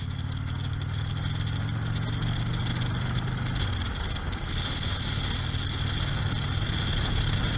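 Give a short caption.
Touring motorcycle under way on an open road.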